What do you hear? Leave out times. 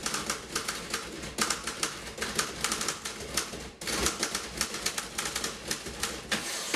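1937 Royal KHM manual desktop typewriter being typed on at speed: a fast, continuous clatter of keystrokes, the typebars striking the platen.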